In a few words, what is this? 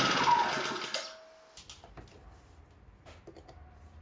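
generator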